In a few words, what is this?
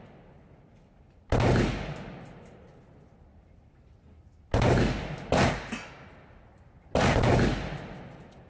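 rifle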